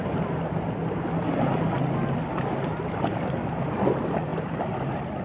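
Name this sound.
water splashing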